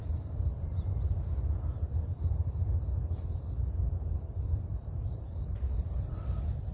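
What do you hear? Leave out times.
Outdoor background: a steady low rumble with a few faint, short bird chirps.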